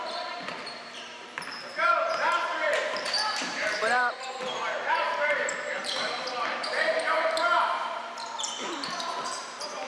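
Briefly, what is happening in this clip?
Basketball being dribbled and bouncing on a hardwood gym floor during a youth game, with many overlapping voices of players and spectators calling out, echoing in a large gym.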